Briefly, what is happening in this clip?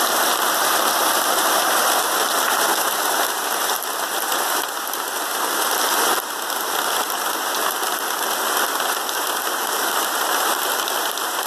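Heavy hail shower: a dense, steady hiss of hailstones striking the paving, road and grass.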